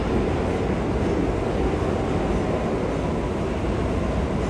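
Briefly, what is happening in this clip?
New York City subway train rumbling through an underground station: loud and steady.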